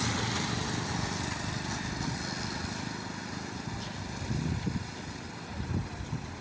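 Traffic noise from a motor vehicle going by on the road, loudest at the start and slowly fading.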